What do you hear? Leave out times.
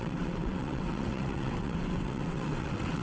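Kubota DC-105X combine harvester working a rice crop, its diesel engine and threshing machinery running with a steady, loud mechanical drone.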